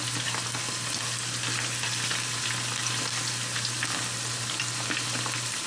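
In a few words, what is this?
frying food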